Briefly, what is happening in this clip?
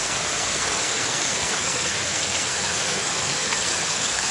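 Steady rush and splash of water from a tiered fountain's central jet and arcing side jets falling into its stepped basin.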